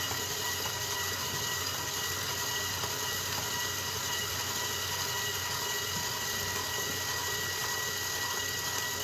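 Stand mixer running steadily, its motor whining with a steady high tone while the beater churns a thick butter cake batter as eggs are added one at a time.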